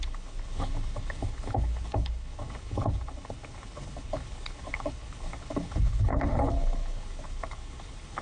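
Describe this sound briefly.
Handling sounds of fishing from a kayak.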